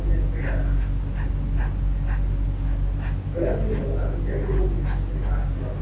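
Felt-tip marker rubbing on paper in quick, repeated colouring strokes, faint, over a steady low hum.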